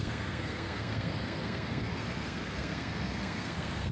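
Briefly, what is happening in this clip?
Inside a car driving on a wet road in the rain: steady engine and tyre noise.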